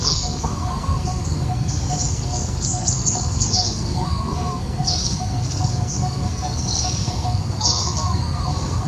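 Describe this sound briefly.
Small birds chirping and twittering in short, repeated high calls, over a steady, rapidly pulsing lower tone and low background noise.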